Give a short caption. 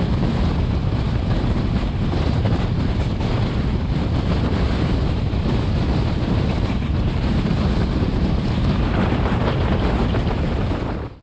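Wind buffeting a microphone held out of the window of a fast-running Denuwara Menike express train, a steady low roar over the running noise of the train on the track.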